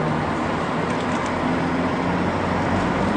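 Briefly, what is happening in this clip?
Steady driving noise of a moving car, heard from inside: engine hum with tyre and road noise, its pitch shifting a little as the car gathers speed.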